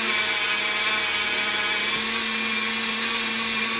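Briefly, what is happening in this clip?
Small rotary tool running continuously with a felt buffing wheel, polishing a die-cast car's metal base with Flitz polish.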